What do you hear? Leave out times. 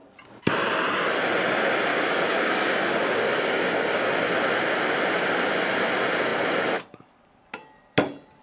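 Handheld propane torch lit with a click.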